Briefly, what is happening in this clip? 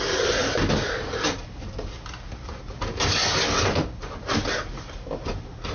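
Tall cardboard guitar box being opened and handled.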